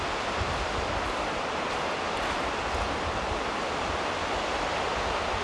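Surf breaking on the beach as a steady rushing wash, with wind buffeting the microphone in uneven low rumbles.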